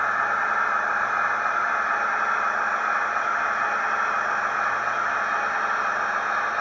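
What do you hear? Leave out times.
Model train running on the track: a Class 56 locomotive hauling loaded ballast wagons, with a steady whirring of the motor and rattle of wheels on rail, slowly getting quieter.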